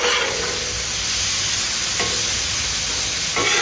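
Calf liver slices and onions sizzling on a Blackstone flat-top griddle, with a metal spatula scraping across the griddle surface: two quick scrapes at the start, a faint one about halfway, and a longer scrape near the end.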